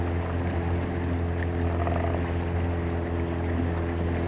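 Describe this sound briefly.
Small boat's motor running at a steady speed, a low, even drone. The sound cuts out completely for brief moments several times.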